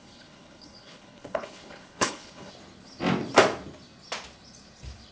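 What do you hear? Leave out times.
A few short, sharp knocks and clatters of things handled on a tabletop.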